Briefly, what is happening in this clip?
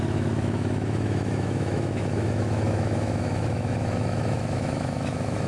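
Small garden tractor engines running hard under load while pulling a weight sled in a garden tractor pull.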